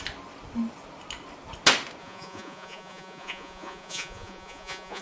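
Eating sounds of a person biting and chewing fried chicken: scattered short wet clicks and crunches, with one sharp, loud crack about two seconds in.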